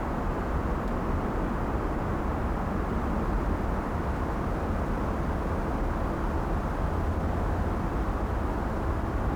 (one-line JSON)
{"title": "Bismarckstr., Cologne, Germany - railroad embankment, passing trains", "date": "2012-12-04 22:00:00", "description": "the whole area is dominated by the sound of trains, freight trains and their echoes can be heard all night, in the streets and backyards.\n(Sony PCM D50)", "latitude": "50.94", "longitude": "6.93", "altitude": "56", "timezone": "Europe/Berlin"}